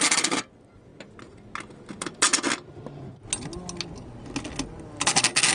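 Socket ratchet clicking in three quick bursts as a fuel tank mounting bolt is undone.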